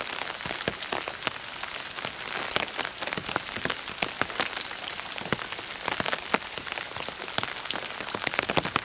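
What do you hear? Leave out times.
Steady rain falling, with a constant hiss and many separate drops and drips ticking throughout.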